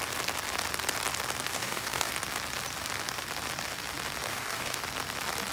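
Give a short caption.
Steady rain falling, a dense hiss of many small drop ticks.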